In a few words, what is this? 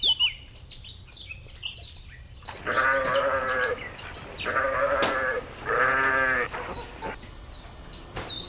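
birds and bleat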